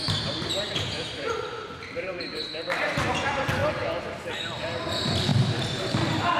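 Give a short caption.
Basketball game sounds in a gymnasium: the ball bouncing on the hardwood court, players calling out to each other, all echoing in the hall.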